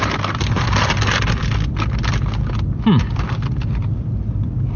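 Foil potato chip bag crinkling as it is handled, densest in the first two seconds. About three seconds in, a short falling vocal sound stands out, louder than the rustling.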